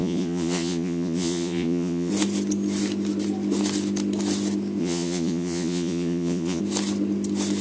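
Plastic 3x3 Rubik's Cube being turned by hand: irregular clicking and rattling of the layers as a corner-insertion sequence is repeated to solve the first layer. A steady low hum runs underneath.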